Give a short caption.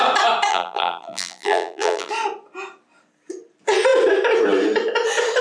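An elderly man and woman laughing in bursts.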